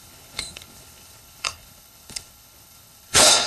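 A few faint clicks, then near the end one loud, sharp snap with a brief ring as the EDgun Leshiy air pistol's trigger breaks under the pull of a trigger-pull gauge.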